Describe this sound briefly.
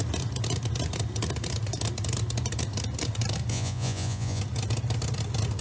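Pro Mod drag car's ProCharger-supercharged V8 idling loud and steady at close range, a lumpy rumble of rapid, even firing pulses.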